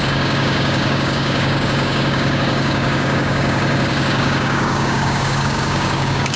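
Fire engine idling, heard from inside its cab: a steady low hum with a fast, even pulse. Near the end there are a few sharp clicks.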